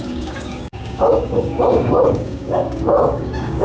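A dog barking, about five short barks spread over a few seconds.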